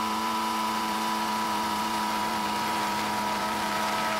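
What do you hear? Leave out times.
Kitfox light aircraft's engine and propeller at takeoff power.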